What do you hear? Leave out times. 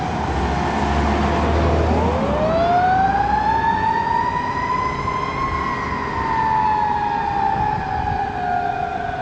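Fire engine siren wailing. Its pitch falls slowly.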